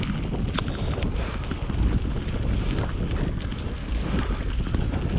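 Wind buffeting the microphone, a steady low rumble with a few faint ticks over it.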